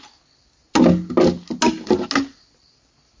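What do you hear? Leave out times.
Machete chopping green bamboo against a wooden log.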